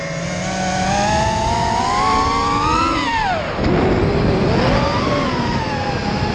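FPV racing quadcopter's four 2207 2400 kV brushless motors spinning DAL 5040 four-blade props, a several-toned whine whose pitch rises and falls with throttle. A little after three seconds in, the pitch drops steeply as throttle is cut for a dive, then climbs again as the quad pulls out.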